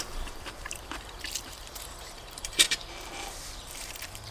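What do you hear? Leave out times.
A meal being eaten: chewing, with scattered sharp clicks and clinks of hands and utensils against plates, over a steady low rumble.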